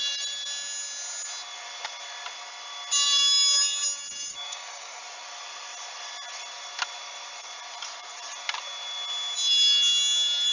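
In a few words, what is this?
table saw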